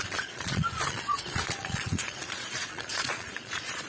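Footsteps on a grassy dirt path, a series of irregular soft thuds. A few short, high chirps sound over them in the first second and a half.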